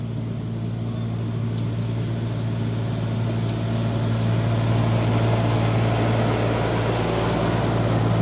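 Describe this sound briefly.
Diesel-hydraulic miniature railway locomotive approaching with its passenger train.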